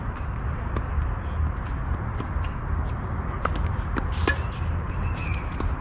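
Tennis balls being struck and bouncing on an outdoor court: scattered sharp knocks, the loudest about four and a half seconds in, over a steady low rumble.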